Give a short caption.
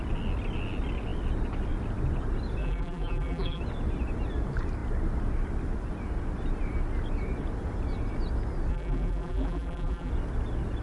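Steady low outdoor background rumble.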